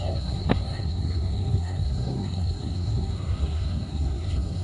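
Insects chirring steadily at a high, even pitch over a low background rumble, with one short click under a second in.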